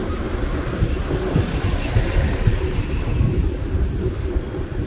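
Wind buffeting the microphone with a steady low rumble from riding an electric motorbike along a road.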